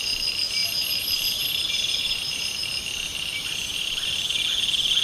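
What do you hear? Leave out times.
Night chorus of crickets, a steady high chirping in a regular pulsing rhythm.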